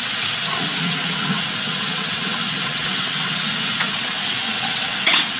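Bathroom sink faucet running steadily into the basin while the face is washed, a constant hiss of water, with one short louder sound about five seconds in.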